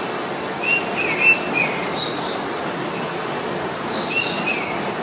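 Birds chirping in short, scattered calls over a steady outdoor background hiss.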